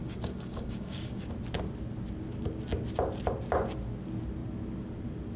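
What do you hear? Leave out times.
Food-stall kitchen work: scattered light clicks.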